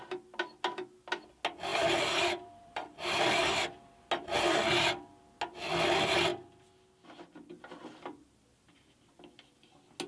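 Hand file rasping on a metal edge of the bandsaw's upper blade guide assembly, taking a tiny amount off. A run of short, quick strokes comes first, then four long strokes with a faint ringing tone, then light scrapes and taps.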